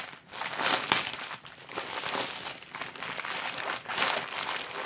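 Packaging crinkling and rustling in irregular bursts as it is handled and opened by hand to get out a set of melamine cleaning sponges.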